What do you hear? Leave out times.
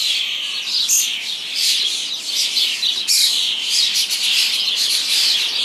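A flock of fledgling common starlings calling without pause: many overlapping high chirps and squawks making a dense, steady chatter.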